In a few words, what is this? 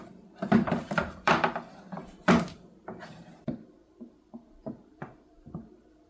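espresso machine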